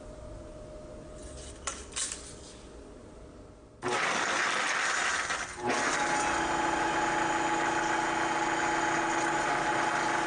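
Vitamix high-powered blender motor running, blending a red soup base. A loud rushing whir starts about three and a half seconds in, dips briefly, then runs on steady with a hum in it and cuts off near the end. A couple of light clicks come just before it starts.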